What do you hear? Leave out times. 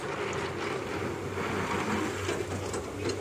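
Hyundai crawler excavator's diesel engine running steadily as the machine works, with several loud clanks and rock clatter as its bucket digs at broken stone.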